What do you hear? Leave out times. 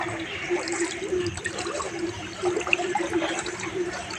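Floodwater sloshing and lightly splashing as people wade through it, with a steady low hum underneath.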